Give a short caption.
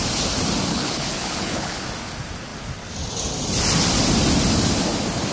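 Small waves breaking on a pebble beach. Two waves wash in one after the other, each swelling into a hiss over the pebbles before falling away.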